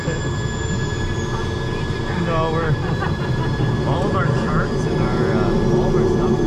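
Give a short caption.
Twin Pratt & Whitney turboprop engines of a Cessna Conquest I running steadily, heard from inside the cabin: a constant low drone with a thin high turbine whine over it.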